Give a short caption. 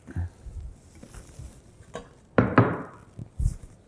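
Fish broth trickling and dripping through a fine-mesh metal sieve into a copper saucepan, with scattered knocks and scrapes of a spoon against the sieve.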